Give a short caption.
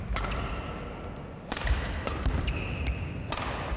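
Badminton rally in a large sports hall: repeated sharp racket strikes on the shuttlecock and players' footsteps thudding on the court, with faint voices in the background.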